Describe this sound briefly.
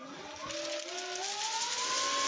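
3D-printed contra-rotating two-stage electric ducted fan thruster spooling up with a rising, multi-toned whine, holding a steady high whine.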